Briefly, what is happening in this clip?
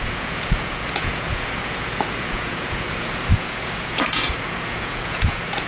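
A metal measuring spoon clinking against a glass measuring cup and a glitter jar as glitter flake is scooped and tapped into heated plastisol: quick strings of light, sharp taps, with a brief rattle and jar-lid clicks later.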